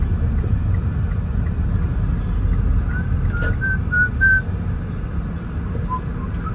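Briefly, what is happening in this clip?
Small birds chirping faintly and intermittently over quiet surroundings.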